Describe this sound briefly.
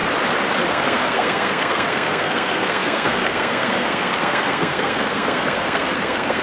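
Small mountain stream rushing over rocks, a steady water noise.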